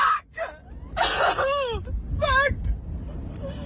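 A woman's distressed, wordless cries in three short, high, wavering bursts, over the steady low rumble of a moving car.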